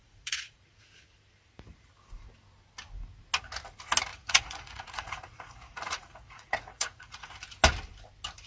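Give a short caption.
Plastic keycaps being prised off a Commodore 64C keyboard one at a time.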